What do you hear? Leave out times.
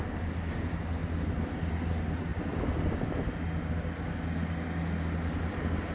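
Steady low drone of a large mobile boat hoist's diesel engine running, with wind buffeting the microphone.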